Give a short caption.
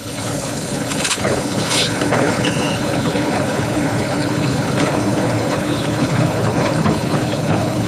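10¼-inch gauge steam locomotive and its carriages running along the line.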